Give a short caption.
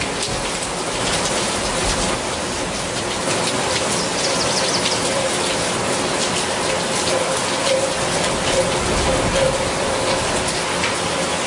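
Steady rain falling on garden leaves: a dense, even hiss of rain with many sharp individual drop ticks.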